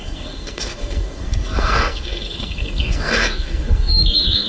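Small birds chirping and singing, with short repeated trills and a run of falling notes near the end, over a low rumble of wind on the microphone. Two short hissing sounds come about two and three and a half seconds in.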